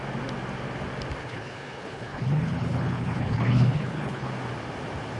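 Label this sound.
truck engine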